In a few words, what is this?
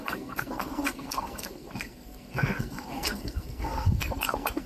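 eating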